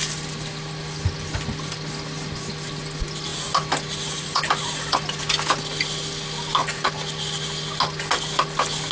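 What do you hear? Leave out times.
A steady low hum, with scattered light clicks, crinkles and scrapes from handling baking paper and a PVC-pipe squeegee over a wet epoxy fibreglass and carbon-fibre fin layup.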